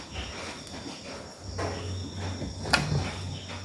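Steady high insect chirring in the background. A low hum comes in a little before halfway, and one sharp click sounds about three seconds in.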